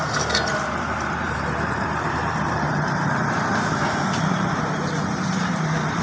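Steady low engine rumble and road noise of passing motor traffic, with a couple of faint handling clicks near the start.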